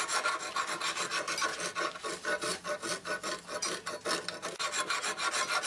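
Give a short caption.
An angle grinder works the steel knife blade, its whine sliding up and down in pitch.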